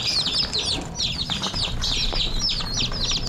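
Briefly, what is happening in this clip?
Baby chicks and ducklings peeping continuously, many short, high, falling peeps overlapping one another.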